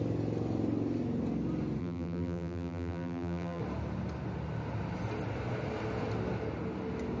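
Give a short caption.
Road traffic rumbling past, swelling as vehicles go by, with a few light clinks of metal cutlery against the bowls.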